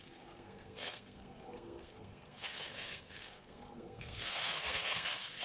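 Thin plastic bag crinkling in short bursts as marinated chicken pieces are packed into it by hand, with a longer stretch of crinkling about two-thirds of the way through.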